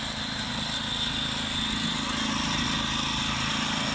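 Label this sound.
small engine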